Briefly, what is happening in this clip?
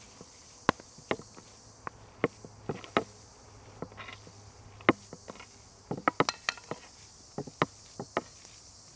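Small cleaver chopping raw chicken on a wooden board: irregular sharp knocks, sometimes in quick runs, over insects buzzing steadily.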